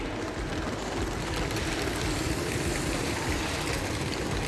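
Motorised LEGO train running past close by, a steady whirring rumble of its motor and wheels on the plastic track.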